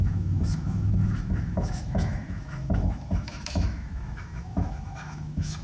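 Marker pen writing on a whiteboard: a run of short, faint, irregular strokes as words are written.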